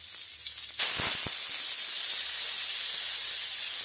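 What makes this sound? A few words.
frying wok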